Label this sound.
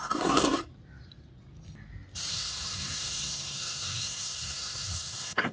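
spray bottle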